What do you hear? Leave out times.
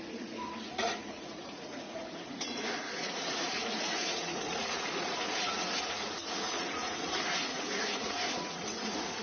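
A steel lid is lifted off a steel kadai with a metal clank.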